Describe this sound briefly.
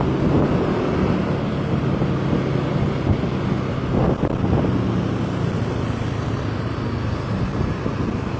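Motor vehicle engine running steadily amid road traffic, with a few short high beeps and scattered knocks.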